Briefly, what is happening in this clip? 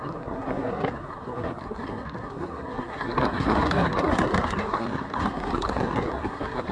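Bicycle riding over a rough dirt track: the tyres crunch and crackle over gravel, with frequent clicks and rattles.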